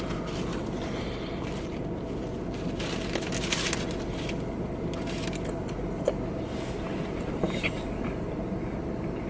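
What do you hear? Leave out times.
Steady low hum inside a car cabin, with scattered crinkles of a paper sandwich wrapper and a man chewing mouthfuls of a crispy chicken sandwich.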